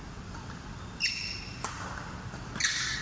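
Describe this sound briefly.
Badminton rally.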